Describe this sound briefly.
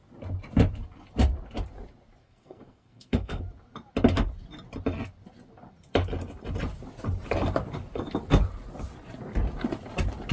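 Irregular knocks and thuds in short clusters.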